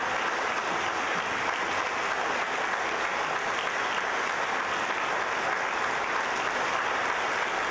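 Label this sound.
applause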